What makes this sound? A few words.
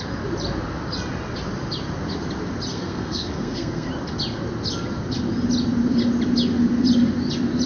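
birds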